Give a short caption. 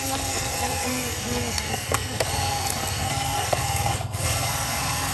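Electric gear motors of a Huina RC excavator whirring and grinding as the arm and tracks move. Its pitch rises and falls as the motors start and stop.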